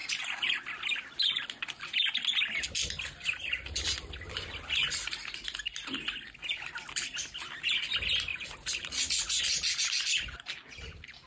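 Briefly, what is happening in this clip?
A flock of budgerigars warbling, chirping and chattering continuously, with a few low thumps.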